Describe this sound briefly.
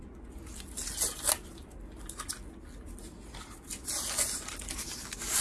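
Packaging being cut and torn open with a knife.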